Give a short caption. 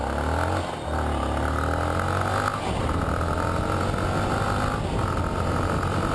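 Yamaha Lander 250's single-cylinder engine pulling away and accelerating up through the gears, its pitch climbing in steps.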